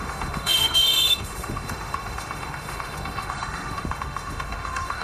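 Heavy-equipment engine running steadily with a low rumble, with a short high horn toot about half a second in.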